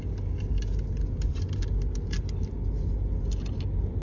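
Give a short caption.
Steady low rumble of a car's tyres and engine heard from inside the cabin while driving.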